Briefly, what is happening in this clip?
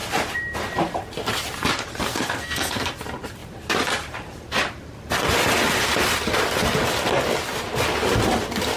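Plastic shipping packaging crinkling and rustling as it is handled by hand: inflated air-pillow cushioning and a clear plastic poly bag. The sound comes in irregular crackling bursts.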